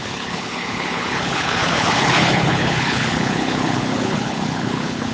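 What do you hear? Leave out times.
A motor vehicle passing by.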